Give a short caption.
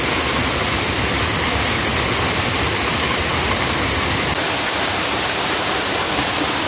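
Steady rushing of flowing water, like a stream or small waterfall.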